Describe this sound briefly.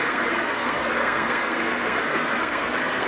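Small waterfall and the stream below it: a steady, even rush of falling and running water.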